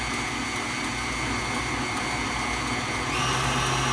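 Electric stand mixer beating cake batter in its steel bowl with a steady motor whine; a little over three seconds in, the whine steps up in pitch and gets slightly louder as the speed is raised.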